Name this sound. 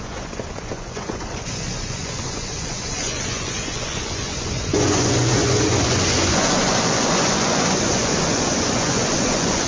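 rain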